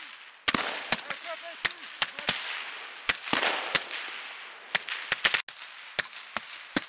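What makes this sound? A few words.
rifle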